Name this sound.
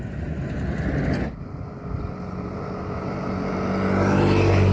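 vehicle engine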